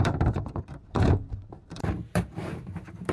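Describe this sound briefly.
LEGO Technic plastic beams, frames and pins clicking, knocking and rattling as they are handled and pressed together: irregular sharp clicks and knocks.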